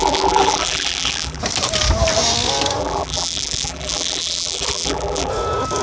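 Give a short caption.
Barred Rock hens clucking and chattering in drawn-out, wavering calls, several in a row, with bursts of rustling noise between them.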